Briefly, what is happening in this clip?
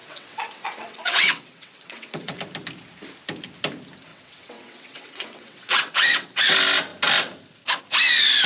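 Cordless drill driving screws into wooden framing.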